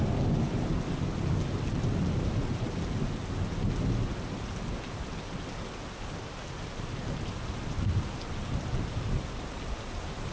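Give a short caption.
Thunderstorm: steady rain falling throughout.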